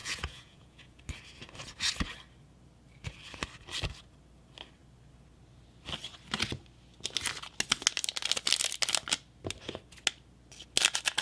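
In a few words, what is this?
trading cards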